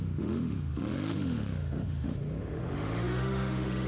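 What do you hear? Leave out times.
ATV engine revving hard and falling back again and again, pitch swinging up and down in repeated surges.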